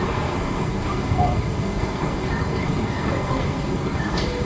Fanshucuo, Shuilin Township - Firecrackers
Firecrackers, Small village, Traditional New Year
Zoom H2n MS +XY
Shuilin Township, 雲151鄉道, 9 February 2016